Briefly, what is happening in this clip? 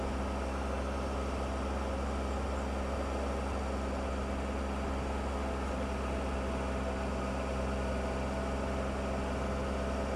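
Triumph Explorer motorcycle's three-cylinder engine running at a steady, even pace while riding, mixed with a continuous rush of wind and road noise. There are no changes in revs.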